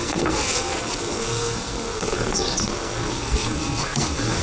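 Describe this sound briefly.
Cloth rubbing over a car's plastic windshield cowl and wiper arm.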